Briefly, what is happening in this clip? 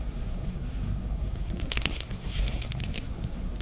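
A crisp fried, batter-coated gabin cracker with a soft tape filling being torn apart by hand.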